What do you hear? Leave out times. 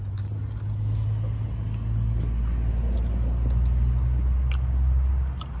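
A person chewing a bite of soft flour-tortilla beef taco, with a low muffled sound of the chewing and a few scattered wet mouth clicks.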